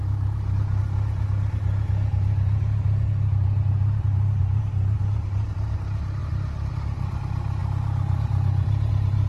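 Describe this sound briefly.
Kawasaki Z1000SX's inline-four engine idling steadily, a low, even drone.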